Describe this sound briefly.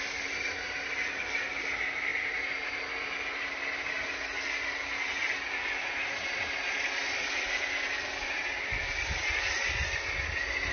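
Greenworks electric pressure washer running steadily, its motor and pump giving a steady whine under the hiss of a foam cannon spraying thick snow foam.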